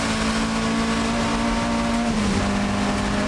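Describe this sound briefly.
Alfa Romeo 1750 GTV's twin-cam inline-four engine heard from inside the cabin at racing speed.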